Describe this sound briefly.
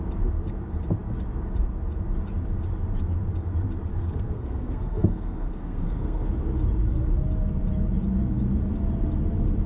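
Car cabin driving noise.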